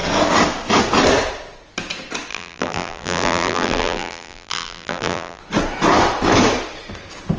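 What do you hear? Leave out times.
Snap-off utility knife with a carbide blade scoring hardboard along an aluminium straight edge.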